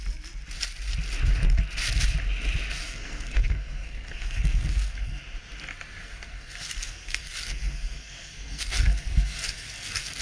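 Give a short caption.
Wind buffeting a helmet-mounted action camera, with snow spraying and scraping against the rider and sled as they are towed fast behind a snowmobile through deep snow.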